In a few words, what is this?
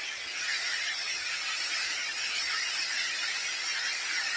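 rushing water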